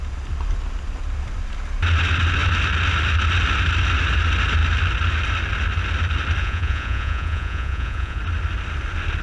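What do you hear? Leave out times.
Suzuki Burgman 200 scooter riding along a gravel road: wind buffeting on the microphone over the engine and road noise.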